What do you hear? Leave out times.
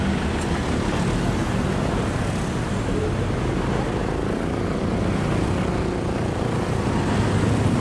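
Road traffic: the engines and tyres of a slow-moving queue of cars and motorcycles, a steady mixed hum.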